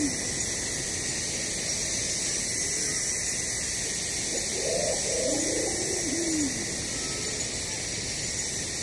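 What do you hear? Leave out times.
Rainforest ambience: insects stridulating in a constant high-pitched chorus.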